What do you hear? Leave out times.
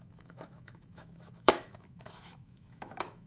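A fingernail picking and peeling at the seal on a small cardboard box: scattered light clicks and scrapes.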